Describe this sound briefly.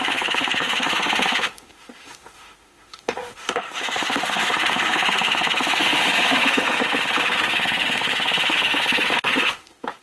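Wood chisel held in a honing guide, worked back and forth on a 3000-grit Japanese water stone to hone a secondary bevel: a gritty scraping in three long bouts.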